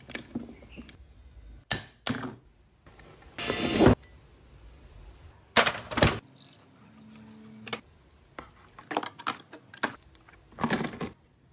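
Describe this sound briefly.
Metal clinks, taps and scrapes from handling and picking at Nissan brake caliper parts, with a few short hissing bursts.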